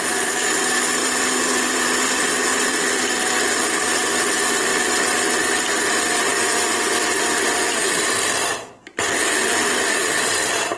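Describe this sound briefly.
Zunvolt 750 W mixer grinder running with its stainless-steel jar grinding rice, the speed knob turned through low, middle and high.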